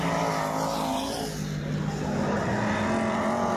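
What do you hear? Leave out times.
Dirt-track race cars' engines running at racing speed around the oval, the engine pitch swelling and falling away as cars pass by in turn.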